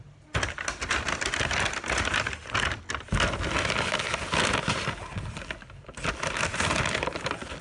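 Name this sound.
paper bag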